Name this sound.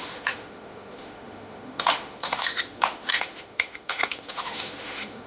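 spoon and pot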